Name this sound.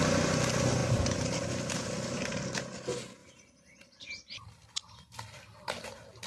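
motorcycle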